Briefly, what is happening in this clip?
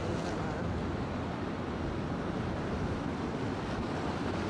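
Steady rush of wind and choppy sea washing against the pier, with wind buffeting the microphone.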